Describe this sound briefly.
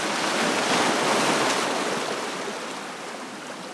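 Small ocean waves washing in over a rocky shoreline and swirling through the gaps between the rocks.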